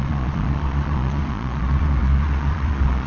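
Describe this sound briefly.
Steady rumble of road traffic.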